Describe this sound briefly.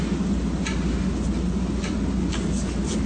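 A string of small, irregular clicks and taps from plastic tabletop miniatures being handled and set down on a paper game mat, over a steady low hum.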